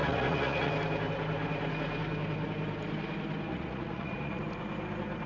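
Two-bladed firefighting helicopter with a water bucket slung on a long line, flying overhead and away; its steady rotor and engine sound slowly fades.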